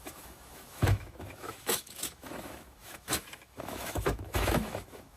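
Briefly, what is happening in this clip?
A run of irregular thumps and knocks from footsteps and camping gear being handled.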